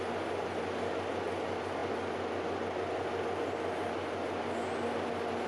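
Steady machinery drone from a passing cargo container ship: a constant low hum with a few steady tones over a noisy wash.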